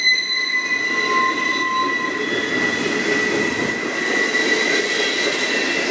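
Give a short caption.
Norfolk Southern freight cars rolling past: a steady rumble of wheels on rail, with several long, high-pitched wheel squeals that drift slowly in pitch.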